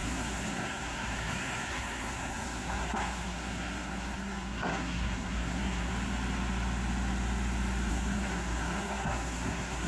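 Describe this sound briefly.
SANY SY215C hydraulic excavator's diesel engine running steadily under load as it digs wet mud, with a few short knocks.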